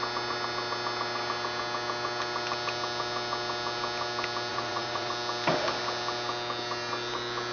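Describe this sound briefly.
Chevalier FSG-1228AD surface grinder's motors humming steadily while its axes are jogged.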